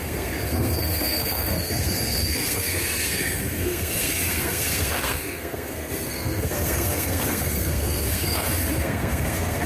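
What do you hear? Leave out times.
Freight train of tank cars rolling past on a curve: wheels squealing in high, thin, wavering tones over a steady rumble, with repeated clacks of wheels over the rail joints.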